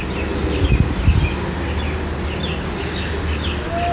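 Small birds chirping in short, scattered calls over a steady low rumble, with two dull bumps about a second in.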